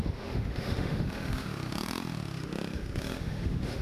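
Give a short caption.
Kawasaki KLX110L pit bike's small four-stroke single-cylinder engine revving up and down as it is ridden and pulled into a wheelie, its pitch rising and falling with the throttle.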